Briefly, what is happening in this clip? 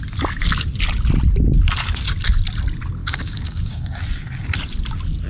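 Water sloshing and splashing close by as a fishing lure is worked across the surface near the bank.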